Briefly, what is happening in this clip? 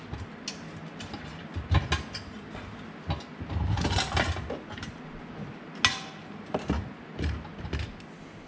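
Hand tools and a sheet-metal electrical outlet box being handled on a workbench: scattered knocks, clicks and short clatters over a steady low hum.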